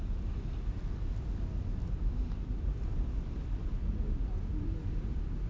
Schillig, Wangerland - wind in grass
wind in grass, near the shore
(Sony PCM D50, DPA4060)